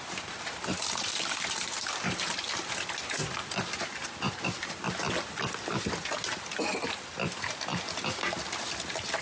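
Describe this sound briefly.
Several black piglets grunting in many short, separate sounds.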